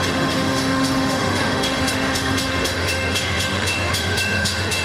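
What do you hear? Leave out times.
Amtrak passenger train passing close by: steady rumble and rail noise from the locomotive and cars.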